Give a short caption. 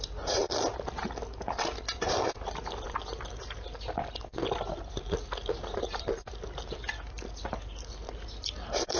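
Close-up eating sounds of a person slurping spicy rice noodles and broth from a metal bowl.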